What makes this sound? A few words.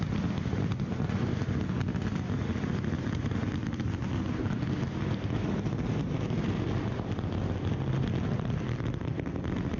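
firecracker string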